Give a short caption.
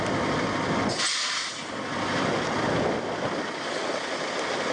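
Diesel semi-truck engines idling steadily, a continuous heavy engine drone.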